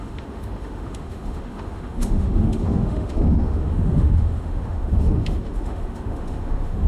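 Wood fire burning in a fireplace: logs crackling with scattered sharp pops, over a low rumble that swells in waves from about one and a half seconds in.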